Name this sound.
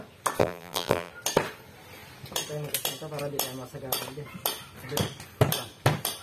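hand tools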